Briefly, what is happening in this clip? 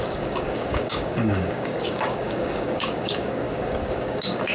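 Close-miked mouth sounds of sucking and gnawing meat off a sticky chicken wing bone: scattered wet smacks and clicks.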